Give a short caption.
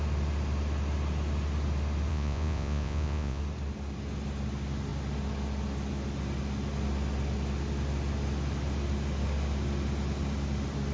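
Cessna 172SP's four-cylinder Lycoming engine and propeller drone steadily in cruise, heard inside the cabin.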